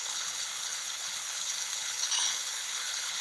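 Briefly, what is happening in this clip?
Shredded cabbage, capsicum and sweet corn sizzling steadily as they fry in oil in a non-stick wok.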